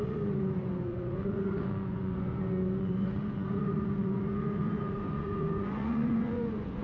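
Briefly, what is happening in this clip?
Ski-Doo Summit XP snowmobile's two-stroke engine running steadily under way.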